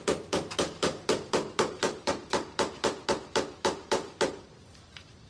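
A hammer tapping the sides of a steel column formwork in an even rhythm of about four blows a second, each with a short metallic ring, to compact the fresh concrete inside in place of a vibrator. About twenty blows, stopping about four and a half seconds in.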